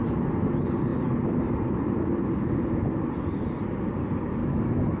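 Airbus A350 jet engines (Rolls-Royce Trent XWB turbofans) heard from a distance during the takeoff roll: a steady low rumble with a faint held hum.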